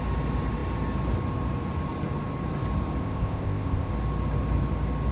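Tama Monorail train running along its track, heard from inside the front of the car: a steady low rumble with a thin, steady whine.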